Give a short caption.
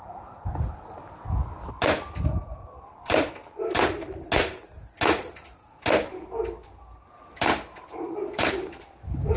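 Umarex Glock 17 gas-blowback CO2 airsoft pistol firing a long string of sharp shots, each with the slide's blowback snap.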